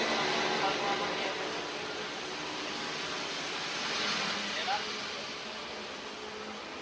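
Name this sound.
vehicle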